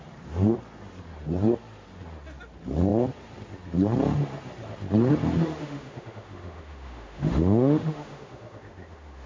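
VW Baja Bug's air-cooled flat-four engine revved in a series of short blips, each rising in pitch, about one a second, with a longer gap before the last, as the car pushes through creek water with its exhaust in the water.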